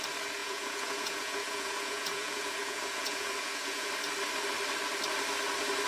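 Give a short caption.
A steady, noisy drone with several held tones that grows slowly louder.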